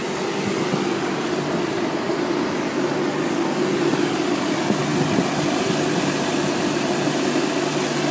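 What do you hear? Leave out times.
Harbour-side ambience at a ferry quay: a steady low rumble of traffic and moored ships.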